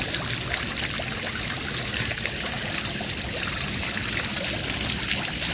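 Water steadily trickling and splashing into a garden pond.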